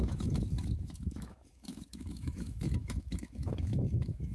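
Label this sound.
footsteps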